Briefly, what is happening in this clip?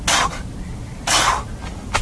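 A man breathing hard from exertion.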